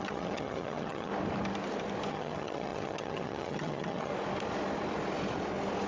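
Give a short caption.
A container ship passing close by: a steady low hum over wind and water noise.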